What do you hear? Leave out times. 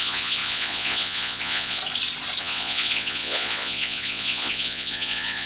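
Peeled boiled eggs frying in hot oil in a karahi: a steady sizzle with dense crackling that slowly dies down.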